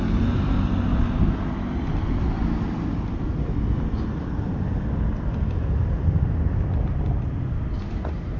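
Steady low outdoor rumble of road traffic and wind on the microphone, with a few faint light clicks near the end.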